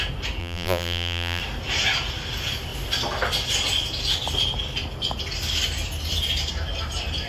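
A cat pawing under a closed door: a run of light scratches and taps of claws on the floor and door edge, over a low steady hum.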